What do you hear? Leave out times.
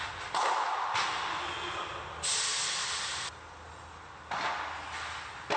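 Padel ball being hit back and forth with paddles and bouncing off the court.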